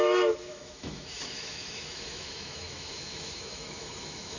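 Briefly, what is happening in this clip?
Southern Railway 4501 steam locomotive heard from the cab: a steady hiss of steam.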